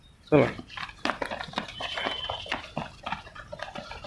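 A single loud shout falling in pitch about half a second in, then rapid footsteps on concrete, with children's voices and laughter, as a group of boys sprints off from a standing start.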